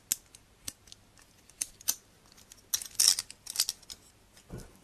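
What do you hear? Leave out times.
Scattered light clicks and small clatters of hard plastic and metal parts being handled while a new chainsaw is assembled.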